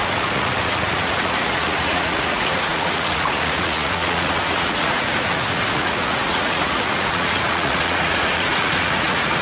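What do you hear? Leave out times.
Steady rain falling, an even patter with scattered sharp drop clicks.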